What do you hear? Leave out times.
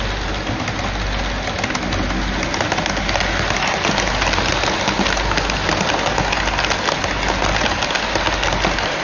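HO scale model train, an ED79-hauled Twilight Express, running past on KATO Unitrack.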